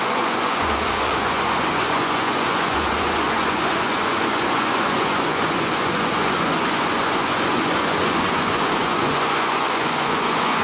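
Whitewater rapids rushing steadily down a granite chute.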